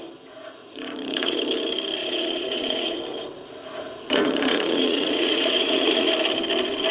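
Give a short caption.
Skew chisel cutting wood spinning on a lathe: three long passes, each a loud steady hiss, with the lathe running quieter in the gaps between them.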